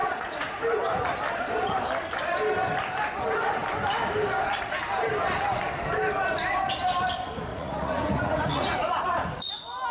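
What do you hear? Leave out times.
A basketball being dribbled on a wooden gym floor.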